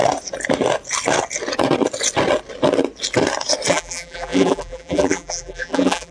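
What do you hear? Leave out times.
Clear, hard ice being bitten and chewed: a fast, uneven run of sharp cracks and crunches.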